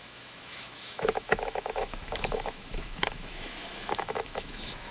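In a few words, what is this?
headphones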